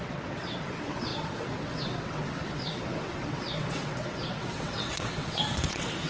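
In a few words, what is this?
bird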